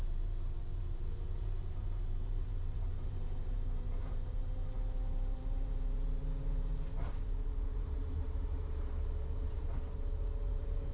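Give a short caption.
Cabin of a 2010 IC FE300 school bus with a MaxxForce DT diesel, heard from a rear seat while driving: a heavy, steady low rumble of engine and road.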